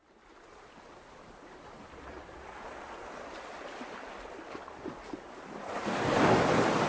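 Ocean surf washing onto a beach, fading in from silence. The rushing builds slowly, and a wave swells and breaks loudest near the end.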